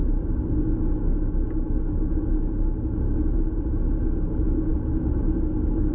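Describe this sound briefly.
New Holland TX66 combine harvester running steadily at working load while cutting wheat and unloading grain through its auger.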